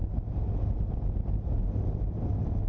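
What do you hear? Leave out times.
Wind rushing over the microphone on a moving motorcycle, over the steady running of a 2006 Yamaha FJR1300's inline-four engine.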